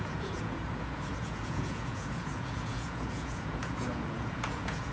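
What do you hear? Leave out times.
Drawing tool scratching on a large sheet of paper in short strokes, coming in stretches with brief pauses, as eyebrows are drawn in.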